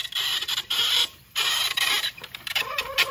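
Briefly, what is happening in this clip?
A loaded wheelbarrow being pushed.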